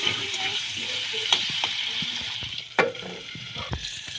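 Potato wedges sizzling in hot oil in a metal kadai while a metal spatula stirs and scrapes them against the pan. There is a sharp knock about three seconds in.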